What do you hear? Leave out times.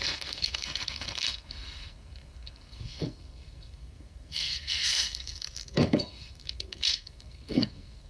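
Plastic toy train being handled.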